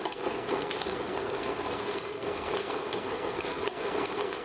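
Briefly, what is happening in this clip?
Salmon pieces frying skin-down in hot oil in a frying pan: a steady sizzle with dense crackling, with light clicks of metal tongs as more pieces are set in. A steady low hum runs underneath.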